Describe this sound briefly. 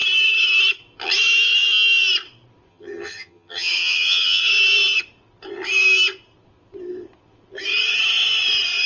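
Pig squeals reworked into a made-up creature call for an extinct Orthoceras.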